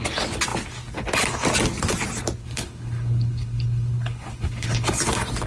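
Pages of a disc-bound paper planner being turned by hand: faint paper rustling and a few soft clicks, over a low steady hum.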